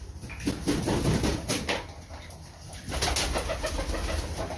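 Pigeon cooing, with scattered taps and wing flaps as birds move about around a plastic water basin.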